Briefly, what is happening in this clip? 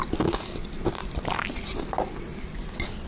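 Close-miked biting and chewing of solid ice: a dense, irregular run of sharp crunches and cracks as teeth break the ice.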